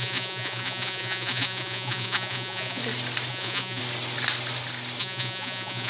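Curry leaves and mustard seeds sizzling in hot mustard oil in a small steel tempering ladle, a steady hiss with scattered pops and crackles over a steady low hum. This is the tadka at the end of frying, the mustard seeds already crackled.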